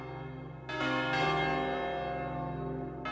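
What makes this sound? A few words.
bell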